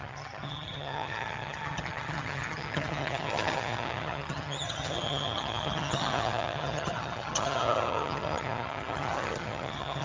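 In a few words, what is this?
volleyball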